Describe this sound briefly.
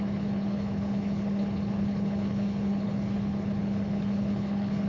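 Caterpillar C13 ACERT diesel engine of a NABI 416.15 transit bus, heard from on board, running with a loud, steady drone that holds one pitch.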